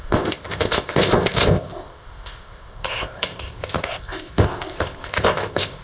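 Small sharp clicks and snaps of side cutters and fingers working at a zip tie inside a metal motorcycle handlebar switch housing, with clusters of clicks throughout.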